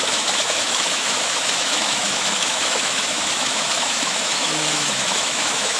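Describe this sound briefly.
Small rocky mountain stream running over boulders.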